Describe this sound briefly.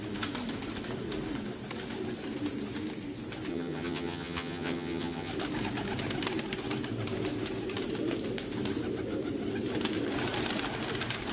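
A large flock of fancy domestic pigeons cooing all together in a dense, continuous murmur, with wings fluttering.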